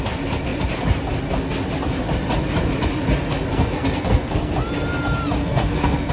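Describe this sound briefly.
Train running along the track, its wheels clicking rapidly over the rail joints over a steady low hum.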